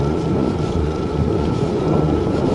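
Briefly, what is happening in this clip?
Steady wind rush and road noise from riding along a tarmac road, with a steady, slightly wavering whine over a low rumble.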